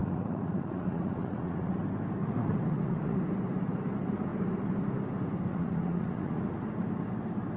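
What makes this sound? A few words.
wood chipper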